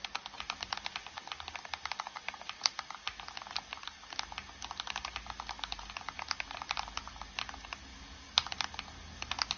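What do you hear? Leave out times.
Fast touch-typing on split mechanical keyboards: a rapid, unbroken clatter of keystrokes.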